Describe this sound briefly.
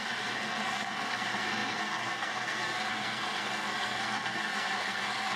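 Homemade vertical bandsaw running steadily, its blade driven by an electric motor fed from a small battery while it cuts through a block of wood. On that battery it runs slower than it would on a full 24-volt supply.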